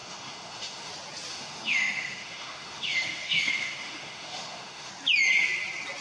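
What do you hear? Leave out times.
A series of about a dozen short, high-pitched animal calls, each falling sharply in pitch, coming at uneven intervals over a steady outdoor background.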